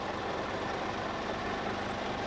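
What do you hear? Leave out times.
Scania P400 8x4 tipper's 13-litre straight-six diesel engine running steadily, with the steel tipper body raised.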